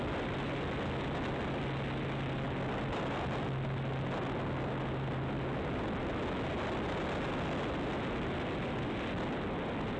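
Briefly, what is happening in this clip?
Loud steady rush of wind over the onboard camera's microphone, mixed with the model airplane's motor and propeller running in flight.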